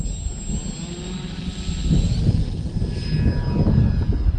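Electric motor and propeller of a SIG Four Star 20EP RC plane whining at takeoff power as it runs across the grass and climbs out, the pitch stepping up about two seconds in. A low rumble of wind on the microphone lies underneath.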